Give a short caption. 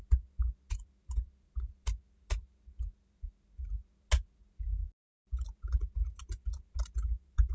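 Typing on a computer keyboard: irregular runs of keystrokes, each a sharp click with a dull thud.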